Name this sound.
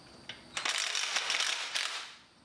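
ratchet wrench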